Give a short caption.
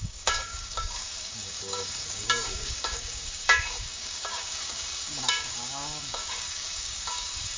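Food frying in oil in a wok, a steady sizzle, while a metal spoon stirs it, scraping and clinking against the pan at irregular moments, some clinks leaving a short metallic ring.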